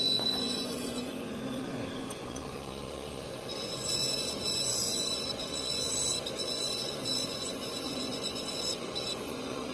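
Dental lab handpiece spinning a bur, a steady high whine with grinding as it cuts down the stone teeth of a dental model.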